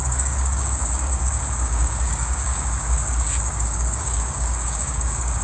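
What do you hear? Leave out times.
Steady high-pitched insect chorus over a low rumble.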